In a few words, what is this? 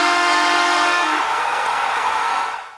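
train horn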